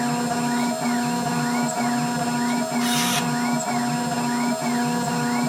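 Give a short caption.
Milling machine cutting a circular counterbore pocket in aluminium with an end mill.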